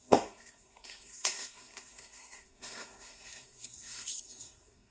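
Small plastic bags crinkling and tapping as they are handled and set down on a plastic-covered canvas: a sharp tap about a third of a second in, more taps about a second and then about two and a half seconds in, then light crackly rustling that dies away near the end.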